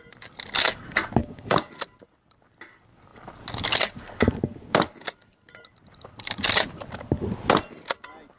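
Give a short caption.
Remington 870 pump-action 12-gauge shotgun fired a dozen or so times in a stage run, with the sharp clack of the pump being racked between shots.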